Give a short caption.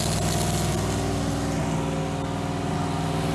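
1963 Oldsmobile Jetfire's turbocharged aluminum V8 running steadily at a fast idle during cam break-in.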